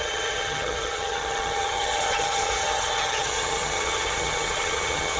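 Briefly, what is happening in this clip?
Enerpac electric-driven hydraulic pump running with a steady hum, powering a pipe bender's hydraulic cylinder in reverse so the bending arm swings back.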